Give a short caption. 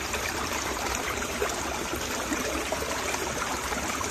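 Shallow creek water trickling steadily over and between rocks.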